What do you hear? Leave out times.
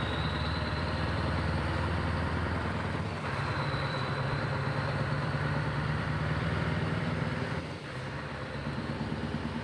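Scania R620's V8 diesel with an open, straight-through exhaust, running with a deep, steady engine note as the truck and trailer pull away and drive past.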